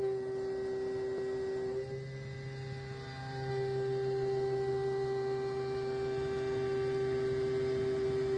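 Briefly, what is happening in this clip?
A Taig CNC mill with a BT30 spindle and 1200 W motor is milling metal with a half-inch three-flute end mill at about 7800 RPM, giving a loud, steady, pitched cutting whine.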